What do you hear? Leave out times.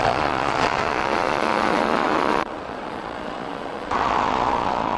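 Outdoor street ambience.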